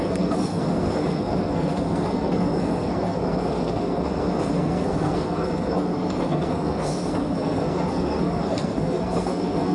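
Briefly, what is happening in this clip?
Passenger train hauled by an Alco S-4 diesel switcher rolling along the track: a steady rumble with irregular clicks over the rails and a thin, steady high-pitched whine.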